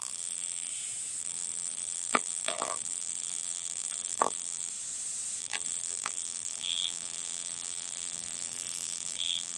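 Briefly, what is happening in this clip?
A steady, high-pitched insect chorus of crickets or cicadas runs throughout.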